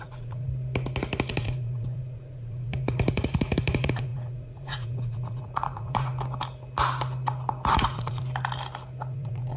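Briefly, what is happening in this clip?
Plastic toy capsule and its wrapping handled and opened by hand: scattered taps, clicks and crinkles.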